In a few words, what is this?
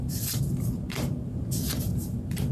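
trading cards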